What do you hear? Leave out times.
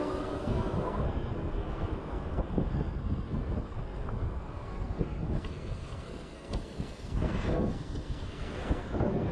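Wind buffeting the microphone while riding an electric scooter on the street: a heavy, gusty low rumble.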